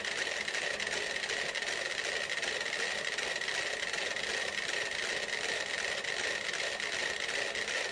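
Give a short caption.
Many mechanical metronomes ticking at once, their clicks running together into a dense, steady clatter.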